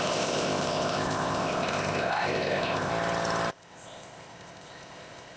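Small two-stroke petrol engine of a knapsack power sprayer running steadily at full throttle. It has just come back to life after its spark plug and carburettor were cleaned. The loud engine sound cuts off abruptly about three and a half seconds in, leaving only a faint steady hum.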